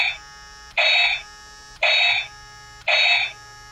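Small brushed DC motor from a toy fighting robot's punch drive, spun loose in the hand by the remote's punch button: four short whirs about a second apart, each starting suddenly and dying away quickly.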